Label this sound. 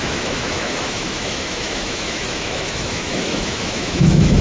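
thunderstorm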